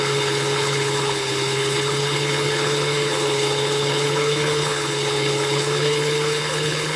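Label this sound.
cordless drill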